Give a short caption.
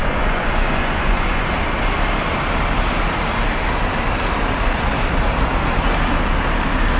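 Busy city-street traffic.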